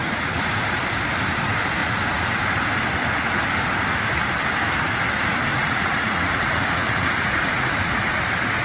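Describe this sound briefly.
River water rushing steadily over stones and a low weir.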